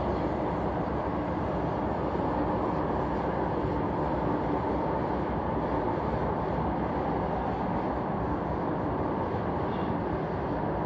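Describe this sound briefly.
MTR Tsuen Wan line M-train running steadily through a tunnel, heard from on board.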